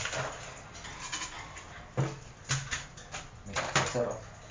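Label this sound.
plastic tub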